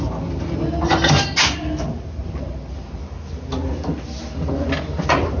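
Sharp metal knocks and clinks of hand tools working on a steering rack clamped in a bench vise while new steering rack bushings are fitted: two knocks close together about a second in, another near the end.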